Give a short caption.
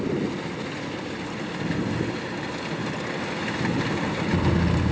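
Kubota DC-105X combine harvester running as it cuts rice: a steady diesel engine drone with the machinery's noise over it. It gets louder.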